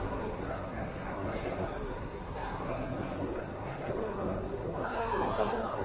Backyard, Frankfurt am Main, Deutschland - backyardtalk
People talking in the backyard, sign of a pleasant summer.